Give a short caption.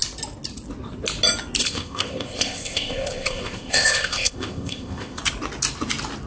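Metal chopsticks and a spoon clicking and scraping against ceramic bowls and plates at a meal, with chewing. The clicks are scattered and irregular, a handful of them louder clinks.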